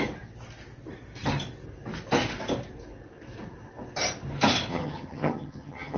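An old Ruston Hornsby engine being turned over by a hand crank bar, not yet firing: irregular metallic clanks and scrapes from the crank and moving parts.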